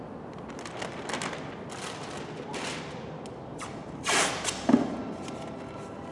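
Masking tape being pulled off its roll and pressed onto masking paper: a few short ripping and rustling noises, the longest and loudest about four seconds in.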